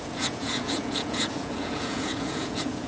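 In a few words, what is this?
fountain pen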